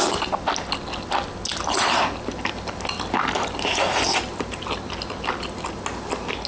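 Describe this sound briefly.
Close-miked eating sounds: a person slurping spicy noodles and broth several times, with steady wet chewing in between.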